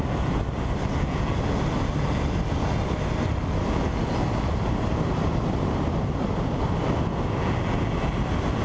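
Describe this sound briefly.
Motorcycle engine running at a steady mid-range speed while riding, under a constant rush of wind on the bike-mounted microphone.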